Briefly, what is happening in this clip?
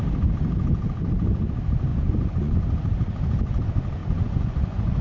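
Strong wind buffeting the microphone over breaking surf, with a steady engine drone from a motorised outrigger fishing boat running underneath.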